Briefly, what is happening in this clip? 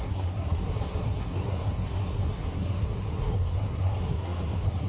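Car driving on a gravel road in heavy rain, heard from inside the cabin: a steady low rumble of engine and tyres under the even hiss of rain falling on the roof and windshield.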